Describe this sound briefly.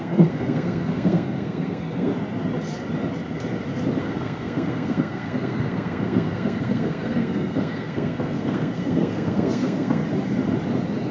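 Electric commuter train on the Utsunomiya Line running along the track: a steady rumble of wheels on rail with a faint steady whine.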